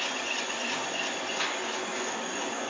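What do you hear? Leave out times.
Single-screw food extruder running, a steady dense mechanical whirr and hiss.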